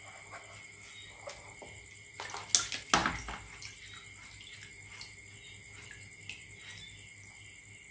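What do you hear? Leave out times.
Rubber-band paddle boat's popsicle-stick paddles splashing in a basin of water.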